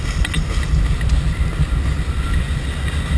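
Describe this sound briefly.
Wind buffeting the microphone of a skier descending a powder slope.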